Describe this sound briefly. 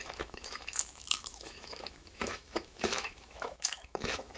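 Close-miked chewing and biting of sticky glazed, grilled boneless chicken, with wet mouth clicks and smacks.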